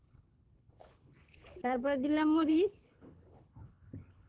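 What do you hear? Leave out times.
Women's voices in short bursts.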